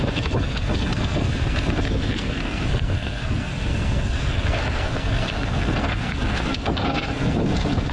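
Wind buffeting the microphone over the steady rumble of mountain-bike tyres on a rough trail, with frequent rattles and knocks from the bike, typical of a fast descent.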